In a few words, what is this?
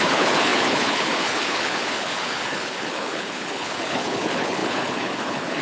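ocean waves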